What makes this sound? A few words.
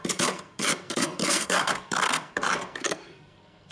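frost scraping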